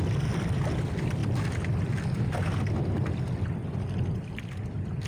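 Small outrigger fishing boat's engine running steadily under way, with water rushing along the hull and wind on the microphone.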